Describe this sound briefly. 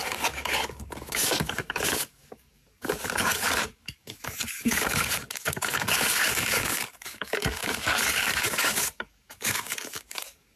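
Brown kraft paper and a kraft paper bag being folded, creased and handled, in stretches of crinkly paper rustling broken by short pauses.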